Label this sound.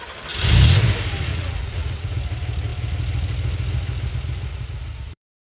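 car engine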